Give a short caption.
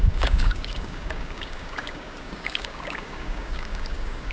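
Water splashing and dripping around a kayak, with scattered small clicks and knocks against the hull.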